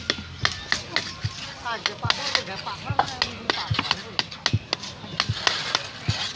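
Hammer striking a chisel to chip set concrete away from the foot of a steel rebar column cage: a quick, uneven run of sharp, slightly ringing metallic strikes, about three a second.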